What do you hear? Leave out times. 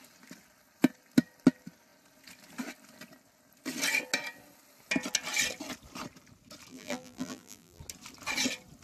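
Perforated metal ladle stirring and scraping through a pot of onion-tomato masala frying in oil, with repeated metallic scrapes and clanks against the pot over a steady sizzle. The freshly added ginger-garlic paste is being fried into the base.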